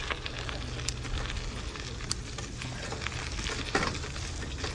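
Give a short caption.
Schwinn Copeland hybrid bike rolling along a trail on its gravel tires: a steady crackling hiss of tires over dirt and grit over a low rumble.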